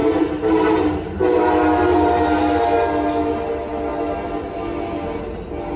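Passenger train's air horn blowing a held chord of several tones. There is a short break about a second in, then the horn sounds again and slowly gets quieter.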